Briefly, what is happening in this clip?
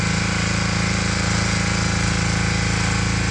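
Valpadana motocultivator's Lombardini 8 hp, 359 cc engine running steadily as the tiller works the soil.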